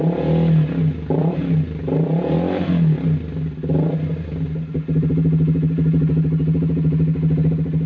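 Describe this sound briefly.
Honda CBR150R's single-cylinder four-stroke engine breathing through a PDK aftermarket exhaust.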